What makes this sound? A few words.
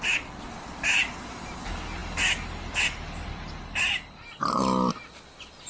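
kiwi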